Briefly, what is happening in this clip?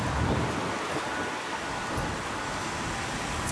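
City street traffic at a busy intersection, with wind buffeting the microphone in low rumbling gusts.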